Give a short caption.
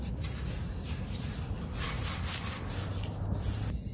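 Hands rubbing and pressing self-adhesive roof sealing tape down onto an RV roof, with the paper backing rustling and scattered brief scrapes and clicks, over a steady low rumble.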